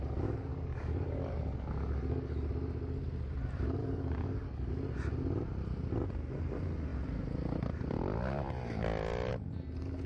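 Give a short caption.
Yamaha Ténéré 700's parallel-twin engine running on a dirt track, its pitch rising and falling with the throttle over a steady rumble of wind and terrain noise.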